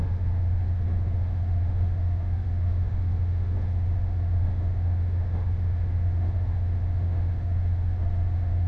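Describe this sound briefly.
KiHa 48 500-series diesel railcar running, its diesel engine giving a steady low hum throughout.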